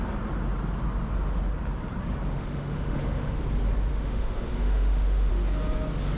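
Street traffic: a steady wash of passing cars and engines, with a deeper rumble swelling about four and a half seconds in.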